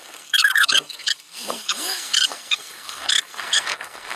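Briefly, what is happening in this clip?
Dog yelping: three quick runs of short, high yelps.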